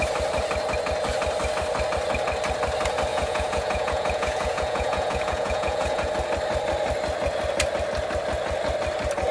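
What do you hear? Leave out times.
Small geared electric motor on a home-built RC tractor-and-drilling-rig model whirring steadily, a constant machine hum with a fast even buzz underneath.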